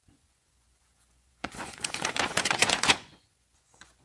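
A large paper instruction sheet rustling and crackling as it is handled and turned over. The rustle starts about one and a half seconds in and lasts about a second and a half.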